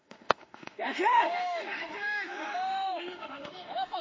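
A single sharp crack of a hard leather cricket ball struck by a bat, about half a second in. Several men shouting and calling on the field follow it.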